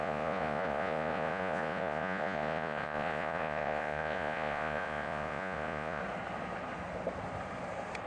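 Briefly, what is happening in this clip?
Steady rumble of distant heavy machinery.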